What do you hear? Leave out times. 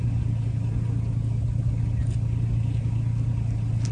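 Kia Soul driving, heard from inside the cabin: a steady low engine and road drone, with a few faint ticks.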